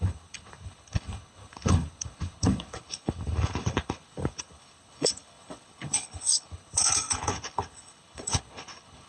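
Irregular clicks, knocks and rustles of equipment being handled, with a louder knock about one and a half seconds in and a short metallic clatter with a faint ring about six and a half seconds in.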